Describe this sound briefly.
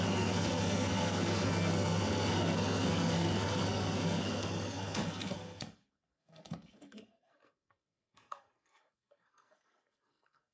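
A food processor's motor runs steadily at full speed, blending hazelnuts and chocolate into a thick paste.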